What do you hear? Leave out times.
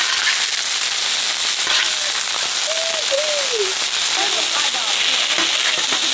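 Hamburger patties sizzling on a hot propane flat-top griddle, a steady hiss, with a few sharp clicks as a metal spatula scrapes under and flips them.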